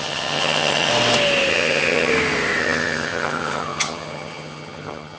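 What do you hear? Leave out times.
Table saw running with a steady whine.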